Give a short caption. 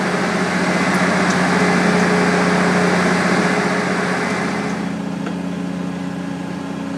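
Diesel engine of a fire brigade water transport unit running steadily.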